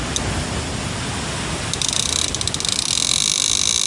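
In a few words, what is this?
fishing reel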